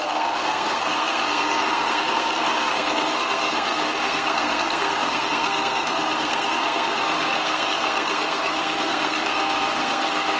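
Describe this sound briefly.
8mm film projector running with a steady mechanical whir and clatter.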